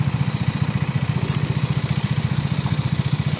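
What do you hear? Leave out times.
A small engine running steadily at an even pace, with a few faint clicks.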